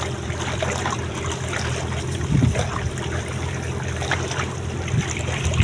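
Water lapping and trickling against shoreline rocks, a steady wash, with a few faint soft knocks about two seconds in and near the end.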